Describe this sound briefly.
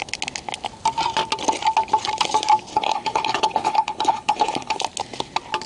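Dry food poured from a sachet into a metal pot, the grains pattering in quick, irregular ticks over a faint steady tone.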